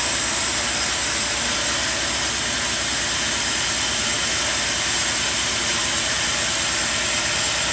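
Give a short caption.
Steady machinery noise with a strong hiss, unchanging throughout and with no distinct strikes or cuts.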